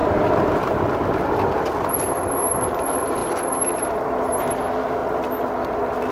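Wind noise on the microphone of a moving Rad Power Bikes RadMini Step Thru electric bike, an even rushing with a faint steady hum beneath it that weakens as the bike slows.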